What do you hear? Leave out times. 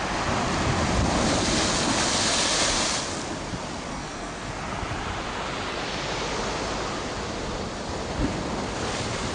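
Heavy storm surf.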